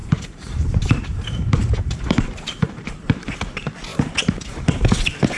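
Players' running footsteps and basketball bounces on a court during play: a quick, irregular string of sharp thuds and slaps over a low rumble.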